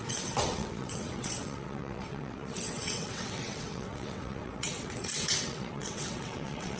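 Handling noise: fabric rustling with scattered small clicks and taps as equipment is fitted on a seated person, the sharpest clicks about half a second in and again around five and a half seconds in.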